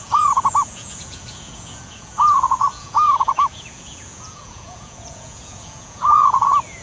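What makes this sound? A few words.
zebra dove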